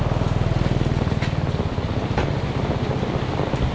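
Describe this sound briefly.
Heavy rain falling steadily, a dense, even hiss.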